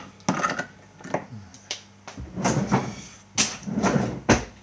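Irregular knocks, clicks and clatters of kitchen things being handled, like a cupboard or drawer and utensils; the loudest knock comes about three and a half seconds in.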